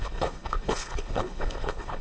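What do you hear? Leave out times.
Close-miked chewing of mouthfuls of herring-roe bibimbap and kimchi: wet crunching and a dense, irregular run of small clicks and smacks.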